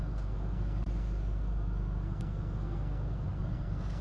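A fishing boat's onboard engine running with a steady low drone.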